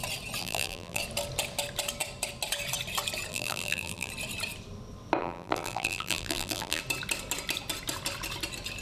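Wire balloon whisk beating egg and milk in a ceramic bowl: rapid rhythmic clicking of the wires against the bowl, with a brief pause about halfway through.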